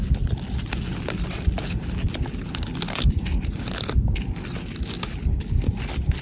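Swiss chard leaves being picked by hand: crisp stalks snapping and tearing, with the leaves crinkling and a few sharp snaps.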